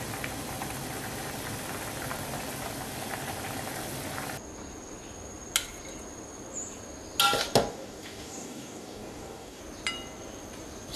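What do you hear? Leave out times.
A few sharp clinks and knocks of a metal spatula against a ceramic bowl as fried rice is served: a single clink.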